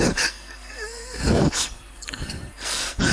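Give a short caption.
A man weeping close to the microphone: a run of short gasping sobs and sniffs.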